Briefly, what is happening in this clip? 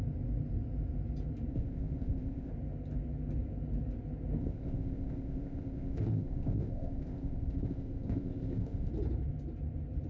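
Tram running along the track, heard from the driver's cab: a steady rumble with a low motor hum.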